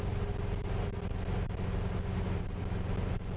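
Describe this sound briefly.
Split-screen VW bus driving at steady road speed, heard from inside the cab: its rear air-cooled flat-four engine running under load, mixed with road and wind noise, a steady low drone with a constant tone.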